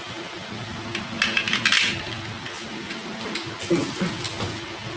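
C.10A+ spring-type airsoft pistol being handled: a quick cluster of sharp clicks and rattles about one and a half seconds in, with a few fainter knocks later. A low steady hum runs underneath.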